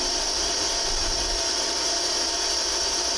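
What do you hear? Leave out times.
LaserStar jewelry laser welder running with a steady hiss.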